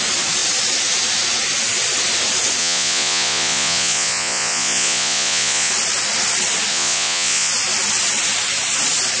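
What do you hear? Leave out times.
Iwata gravity-feed spray gun spraying paint.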